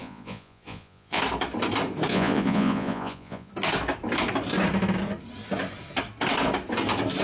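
Gottlieb Strikes and Spares bowling pinball machine's mechanism clattering in three bursts of rapid clicking and rattling as pins are knocked down and reset.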